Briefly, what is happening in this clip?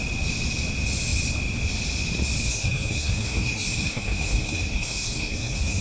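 Night insect chorus: crickets trilling in one steady high tone.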